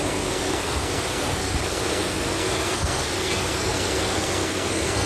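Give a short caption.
Steady rush of a ferry's churning wake water and wind, with the ship's engine droning underneath. A few faint, short high calls from the gulls following the wake come through now and then.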